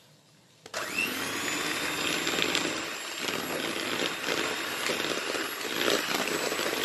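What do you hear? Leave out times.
Miyako electric hand mixer whipping thick margarine buttercream in a plastic bowl until smooth.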